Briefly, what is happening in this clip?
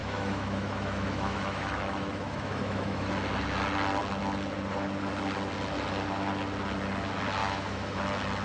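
Helicopter rotor and engine running steadily at close range, a constant low hum with swells of broader noise now and then, as it works a sling lift of rooftop HVAC units.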